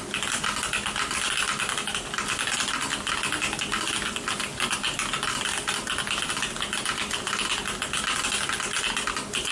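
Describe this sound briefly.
Continuous fast typing on a mechanical keyboard with linear switches: Invyr UHMWPE stems in Durock linear housings with Cherry top housings and 67 g springs, all stock and unlubed. Dense, irregular key clacks.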